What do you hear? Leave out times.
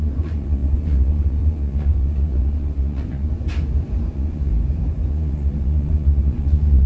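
English Electric Millennium Car tram running along the line, heard from inside the car: a steady, loud low rumble that swells and eases, with a few faint clicks.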